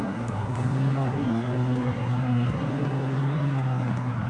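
Camouflaged 2022 Ford Bronco Warthog prototype's engine and exhaust running as it drives past, a steady low exhaust note whose pitch dips slightly about one and a half seconds in.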